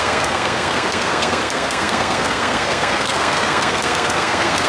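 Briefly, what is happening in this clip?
Heavy rain falling steadily: an even hiss with scattered sharp ticks of individual drops.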